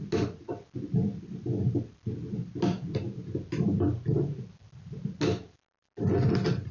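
K'nex plastic rods and connectors being handled and pressed together, with about half a dozen sharp plastic clicks as pieces snap into place over a low rubbing and clattering of parts.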